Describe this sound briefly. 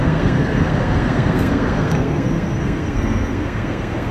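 Steady rumble and rail noise of an R46 subway train running on the track, heard from inside the car.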